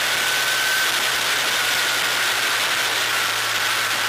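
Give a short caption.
Formula 2000 open-wheel race car's engine running hard at speed on track, very loud, its pitch sagging and climbing slowly a few times, over heavy wind rush on the microphone.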